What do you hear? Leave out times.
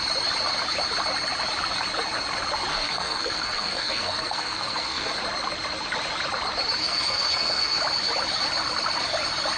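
Small rocky forest stream trickling and babbling, with a chorus of higurashi (evening cicadas) calling in a steady high-pitched tone above the water.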